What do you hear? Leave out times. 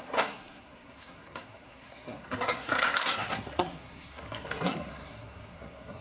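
Ratchet strap being worked by hand.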